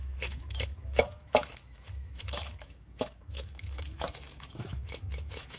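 Curried blue crabs tipped and scraped out of a metal pot into a stainless steel bowl: a run of clattering clicks and knocks from the shells and a spoon against the metal, with two sharper knocks about a second in.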